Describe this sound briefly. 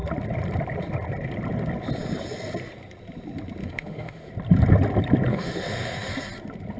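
Scuba regulator breathing heard underwater through a camera housing.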